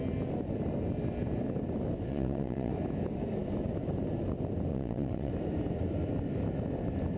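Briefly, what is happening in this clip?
Ski-Doo snowmobile engine running at speed under a steady loud rush.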